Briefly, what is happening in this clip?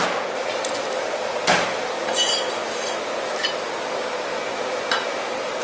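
A Chinese cleaver chopping roast duck and its bones on a thick round wooden chopping block. The chops are sharp and irregular, coming in quick runs of several with short pauses, over a steady background hum.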